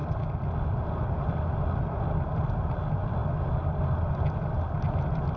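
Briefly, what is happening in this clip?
Steady, loud wind rush and road noise on a GoPro's microphone while riding a road bike at speed.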